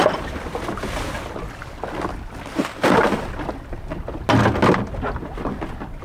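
Trash bags and plastic water jugs being dropped into a small dinghy alongside a sailboat: a few sudden thumps and plastic rustles against the dinghy's hull.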